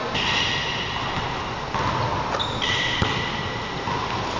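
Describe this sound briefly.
Basketball gym sounds: a ball bouncing and sneakers squeaking on the hardwood court, echoing in a large hall.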